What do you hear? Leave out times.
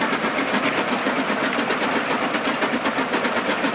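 Steam road locomotive under way, its engine beating in a rapid, even rhythm that holds steady throughout.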